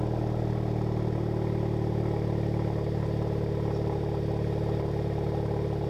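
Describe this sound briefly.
Honda Civic Type R's turbocharged 2.0-litre four-cylinder idling steadily through a newly fitted Tomei aftermarket exhaust, moments after being started.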